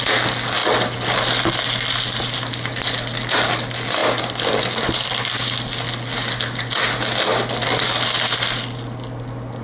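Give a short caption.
Topps Chrome trading cards and packs being handled: steady rustling and crinkling with frequent sharp clicks as cards are flipped and snapped against each other.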